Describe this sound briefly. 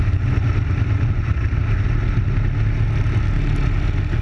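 Briggs & Stratton Animal single-cylinder four-stroke kart engine running flat out at racing speed, heard close up from an onboard camera, a steady drone with no breaks.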